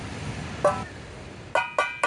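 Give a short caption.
Metal camp cookware clinking.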